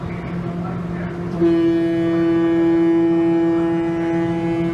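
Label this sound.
ship horn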